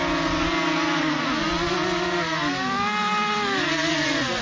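DJI Mini 2 quadcopter's propellers whining as it comes down under automatic landing. Several tones waver up and down in pitch as the motors adjust speed during the descent.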